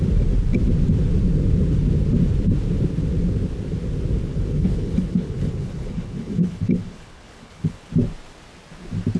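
Thunder rumbling, starting abruptly and slowly dying away over several seconds, followed by a few short dull knocks near the end.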